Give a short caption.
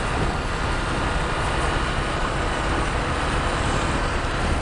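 Steady wind rush on the camera microphone of a moving Honda CG 150 Fan motorcycle, with its single-cylinder four-stroke engine running at a steady cruise underneath, amid city traffic.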